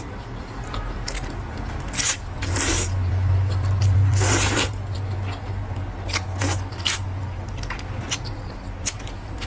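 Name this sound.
eating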